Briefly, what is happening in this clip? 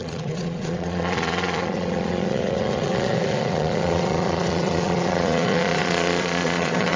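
Drag-racing pickup truck engines idling at the starting line.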